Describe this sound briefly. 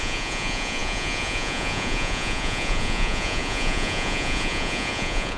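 Electric fishing reel motor whining steadily as it winds in slack line on a hooked fish, over heavy wind buffeting the microphone.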